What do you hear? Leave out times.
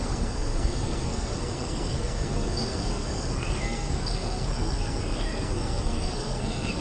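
Insects droning steadily at a high pitch.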